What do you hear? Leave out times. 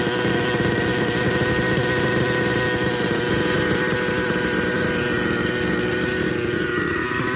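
Glow (nitro) engine of an Align T-Rex 700N model helicopter running steadily at idle, a constant high buzz with a fixed pitch.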